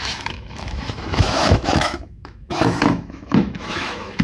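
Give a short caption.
Cardboard packaging handled: the outer sleeve slid off a pen presentation box, card scraping and rustling in uneven bursts.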